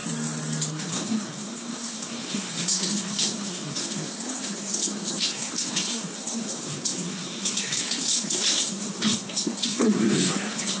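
Shower running: water spraying from the showerhead and spattering on the tiled stall.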